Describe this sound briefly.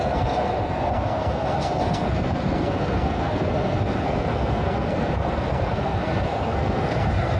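Hastings diesel-electric multiple unit 1001 running at speed, heard from an open window: a steady loud rumble of wheels on rail and the train's running, with a few sharp clicks as it passes over pointwork.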